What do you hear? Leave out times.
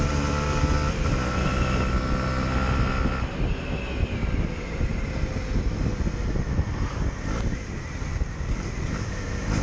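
Honda CB125R's single-cylinder 125 cc four-stroke engine pulling through the gears.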